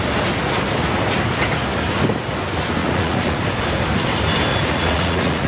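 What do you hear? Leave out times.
Freight train passing close by behind two diesel locomotives.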